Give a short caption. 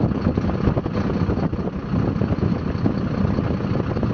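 Tow truck's diesel engine running steadily at idle.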